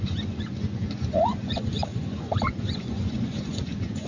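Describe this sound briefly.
Grey francolins calling softly at close range: scattered faint squeaks and short chirps, some rising briefly in pitch, with small scratching and pecking noises in dry soil over a faint low hum.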